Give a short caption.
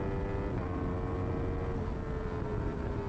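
2021 Aprilia Tuono V4 1100 Factory's V4 engine breathing through an uncatalysed SC Project S1 exhaust, heard from inside the rider's helmet. It revs up hard through several gear changes, with a sharp drop in pitch at each shift.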